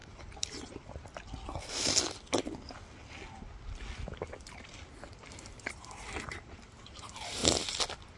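A person biting into and chewing slices of ripe watermelon: faint, wet crunching, with two louder crunches about two seconds in and about seven and a half seconds in.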